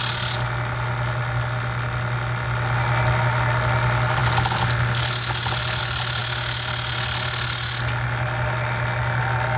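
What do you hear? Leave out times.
Motor-driven sanding drum running with a steady hum while a copper rivet head, spun in a cordless drill, is sanded against it to taper the back of the head.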